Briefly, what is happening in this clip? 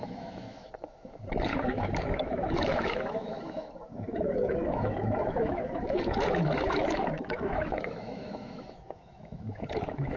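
Scuba diver breathing through a regulator underwater.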